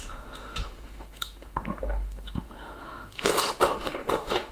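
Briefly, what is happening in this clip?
Chewing and crunching of crispy pata, a deep-fried pork leg, as fingers pick crackling skin and meat off it: many short crisp crunches and clicks.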